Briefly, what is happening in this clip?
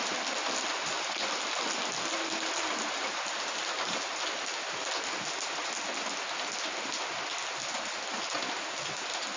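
Steady rain falling, an even hiss dotted with short sharp ticks of drops.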